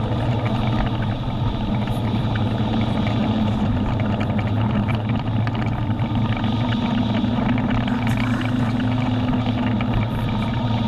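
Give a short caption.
Kawasaki Z750R's inline-four engine running steadily as the motorcycle rides along, with wind and road noise.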